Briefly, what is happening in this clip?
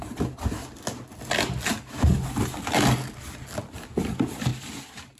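Crumpled plastic bags crinkling and rustling in irregular bursts as hands pull them out of a cardboard box.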